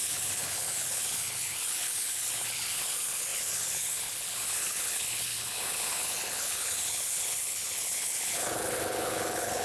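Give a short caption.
Air-powered automotive paint spray gun hissing as it sprays basecoat onto a truck bedside panel, a steady high hiss of air and atomised paint.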